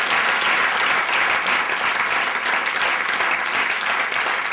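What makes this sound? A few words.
applause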